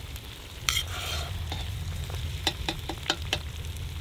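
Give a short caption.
A metal ladle scraping and clinking against a cast-iron kazan and a metal serving tray as stewed lamb ribs and potatoes are scooped out. Scattered sharp clinks, some in quick runs, sound over a steady low rumble.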